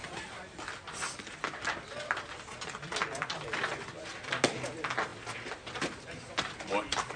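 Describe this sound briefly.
Indistinct voices of players and spectators around a baseball field, with scattered short knocks and clicks.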